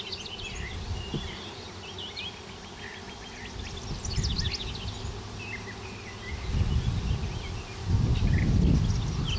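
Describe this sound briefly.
Honeybees buzzing around an open hive, a steady hum, with high chirps over it and a few low rumbles that come and go.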